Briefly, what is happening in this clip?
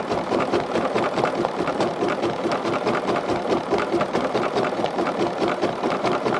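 BERNINA 780 computerised embroidery machine stitching out a metallic-thread design, a fast, steady, unbroken run of needle strokes.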